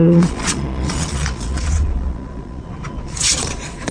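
Thin, large oracle cards being handled and slid against one another: soft papery rustles, with a sharper swish about three and a half seconds in.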